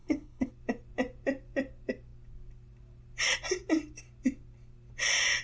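A woman laughing quietly: a run of short breathy laughs, about three a second, then a few more after a pause, and a breath near the end.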